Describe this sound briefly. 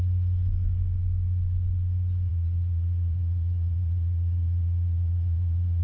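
Diesel locomotive running with a steady deep rumble.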